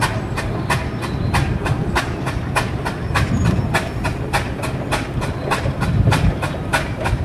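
Steam road engine's exhaust beating steadily at about three sharp chuffs a second over a low mechanical rumble, the sound of the engine working under load.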